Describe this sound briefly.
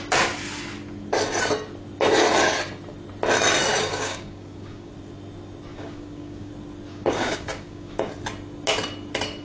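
A knife scraping chopped vegetables off a cutting board into a glass salad bowl, in irregular short scrapes with sharp knocks and clinks between them.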